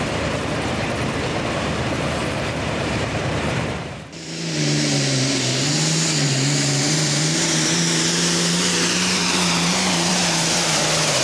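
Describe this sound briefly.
Turbocharged diesel International pulling tractors under full power, dragging a weight-transfer sled.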